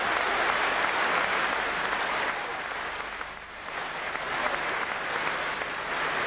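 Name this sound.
audience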